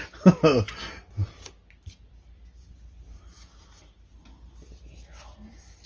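A brief burst of voice, then faint scratchy rustling as a Pokémon trading card booster pack's foil wrapper is opened and the cards are slid out and handled.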